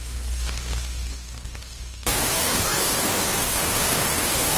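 Glitching television signal effect: a low electrical hum with scattered crackling clicks, then about two seconds in a sudden jump to loud, steady TV static hiss.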